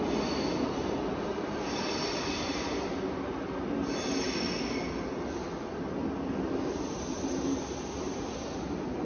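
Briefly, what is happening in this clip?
Sydney Trains Tangara double-deck electric train moving along an underground platform.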